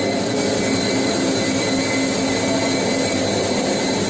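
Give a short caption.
Steady din of production machinery running on a factory floor: a constant mechanical hum with a thin, steady high whine over it.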